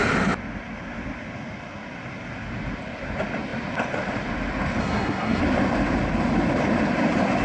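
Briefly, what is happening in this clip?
Train running on the rail line.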